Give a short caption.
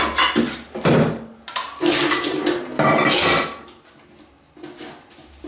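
Tap water running while diced red onion is rinsed in a stainless steel bowl, with the bowl clattering and water splashing in several loud bursts.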